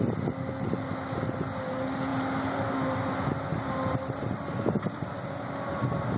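Long-reach hydraulic excavator's diesel engine working under load with a steady pitched hum as the boom lifts the bucket out of the water, with a few short knocks.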